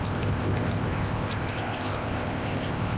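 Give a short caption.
A group of ducklings peeping continually as they swim in a tub of water, with small water splashes over a steady background hiss.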